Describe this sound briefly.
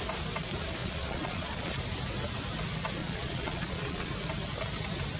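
Steady high-pitched insect drone, with faint scattered ticks and soft patters.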